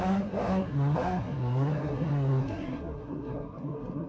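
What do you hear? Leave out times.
BMW rally car's engine heard from inside the cabin, revving up and down in a few quick blips.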